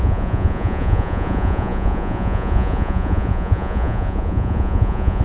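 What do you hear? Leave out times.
Car driving on wet city roads: a steady low rumble of engine and tyres with road hiss, unchanging in level throughout.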